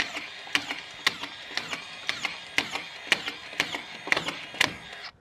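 DeWalt DCF620 18V brushless collated drywall screw gun running steadily with its trigger locked on, clicking as each collated screw is fed and driven, about two screws a second. It stops abruptly near the end.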